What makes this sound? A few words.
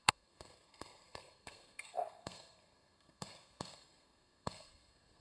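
paintball marker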